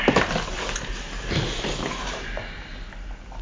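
Rummaging in a cardboard box of sneakers: rustling with a few light knocks and taps as shoes are handled and lifted out, growing quieter near the end.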